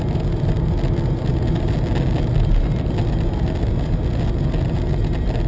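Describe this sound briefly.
Steady engine and tyre noise inside a moving car, picked up by its dashcam while driving on a snow-covered road. It is mostly low-pitched and even, with no impact.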